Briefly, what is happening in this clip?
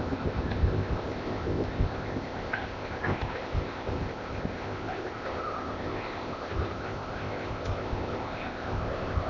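Steady wind noise on the microphone over a low, distant rumble from a freight train headed by NR-class diesel locomotives approaching from far down the line.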